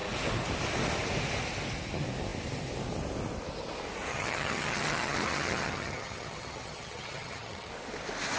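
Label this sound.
ocean waves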